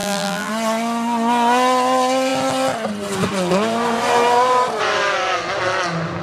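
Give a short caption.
Renault Clio R3 rally cars' naturally aspirated 2.0-litre four-cylinder engines revving hard through repeated gear changes, the pitch climbing and dropping again and again.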